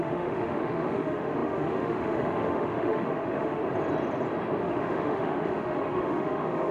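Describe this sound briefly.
Freight train cars rolling past on the rails: a steady, even rumble of steel wheels, with no breaks or changes.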